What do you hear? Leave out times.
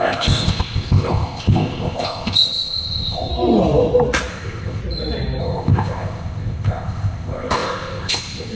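A basketball bouncing on a hardwood gym floor as it is dribbled during play, with players' voices, all echoing in a large gym.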